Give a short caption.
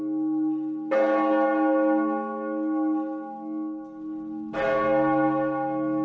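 A church bell tolling slowly.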